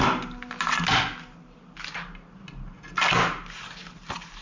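Plastic clicks and taps from a toy katana being handled, then a short scraping slide about three seconds in as the blade goes into its plastic sheath.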